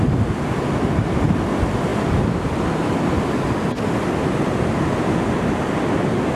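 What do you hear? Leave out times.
Upper Glen Alpine Falls: a steady, loud rush of water cascading over granite boulders and ledges.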